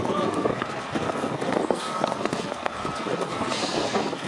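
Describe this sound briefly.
Fire engine's diesel engine running as the truck pulls in close.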